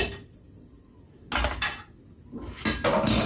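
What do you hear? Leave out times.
A metal slotted spoon knocking and scraping against a steel wok in scattered clinks as fried potato fries are lifted out of the oil.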